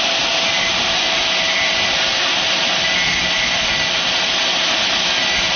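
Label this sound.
angle grinder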